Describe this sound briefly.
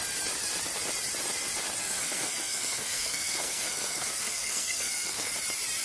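Angle grinder with a cut-off disc cutting through an engine sump, a loud steady whine.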